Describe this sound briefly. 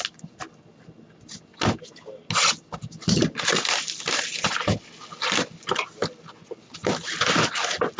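Plastic wrapping crinkling and tearing by hand in irregular, sharp bursts, as trading-card packaging is opened.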